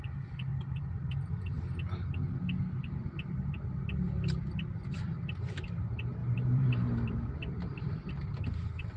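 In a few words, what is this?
turn signal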